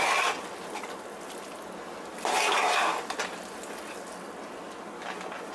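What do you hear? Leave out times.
A metal spoon scrapes and clinks against a metal pot as half-cooked basmati rice is tossed into biryani masala.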